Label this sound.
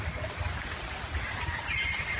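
animal call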